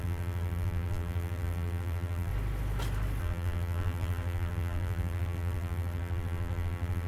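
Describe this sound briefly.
Mahindra 4540 tractor's diesel engine running steadily at constant speed, driving the 3-point post hole auger through the PTO as the bit bores into the ground.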